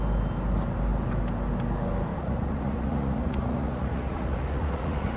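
A vehicle engine running steadily with a low rumble; a steady hum over it fades out about four seconds in.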